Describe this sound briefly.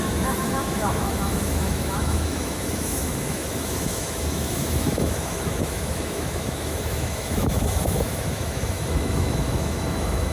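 Locomotive turntable turning with a steam locomotive on it: a steady low mechanical running hum.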